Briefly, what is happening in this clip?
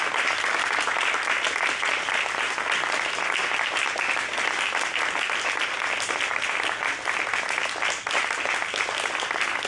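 Audience applauding.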